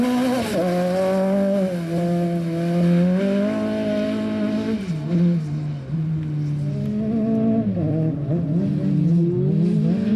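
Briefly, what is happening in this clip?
Autocross car's engine revving hard, its pitch climbing and dropping again and again as it shifts gears and comes off the throttle.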